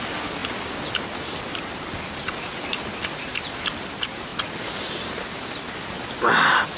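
Eating fried snails: light, scattered clicks of a toothpick and snail shells over a steady hiss, with a short, louder slurp near the end.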